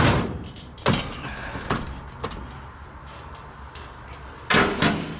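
A heavy piece of scrap metal being put down and shifted on a load of scrap. It clatters at the start, gives a few sharp knocks, and clatters again near the end.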